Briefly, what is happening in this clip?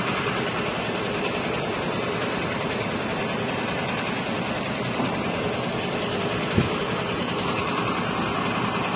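Steady drone of idling heavy diesel trucks.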